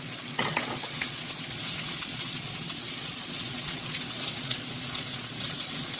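Chopped beetroot sizzling in hot oil with tempered mustard seeds, cumin, dried chillies and curry leaves in a kadai: a steady hiss with faint scattered crackles.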